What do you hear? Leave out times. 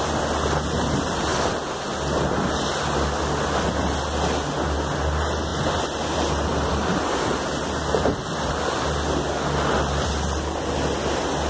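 Wind rumbling on the microphone over a steady rush of sea water.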